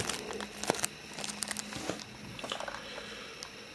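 Thin plastic zip-lock coin bag crinkling as the coin inside is handled: scattered small crackles and clicks, thickest in the first second and sparser after.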